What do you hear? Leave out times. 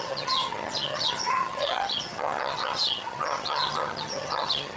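Animal calls.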